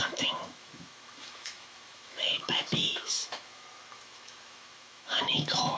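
A man whispering in three short phrases, with quiet pauses between.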